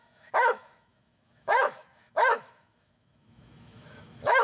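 A dog barking in single sharp barks, about five of them with uneven gaps and a longer pause before the last two near the end. They are barks of frustration over a bone.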